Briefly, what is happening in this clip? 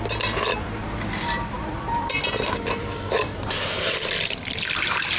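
A few sharp knocks as live mitten crabs are put into an aluminium pot.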